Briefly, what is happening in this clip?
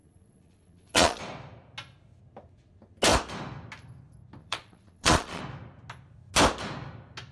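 Pistol fired in an indoor shooting range.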